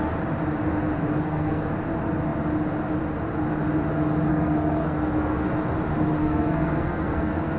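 Steady mechanical hum over an even rushing noise, unbroken throughout.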